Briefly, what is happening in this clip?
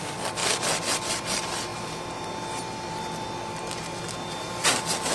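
A knife sawing through the crust of a baked pretzel loaf, slicing it open lengthwise, in two short runs of rasping strokes.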